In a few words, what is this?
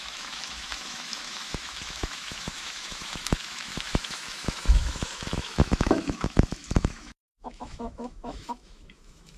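frying pan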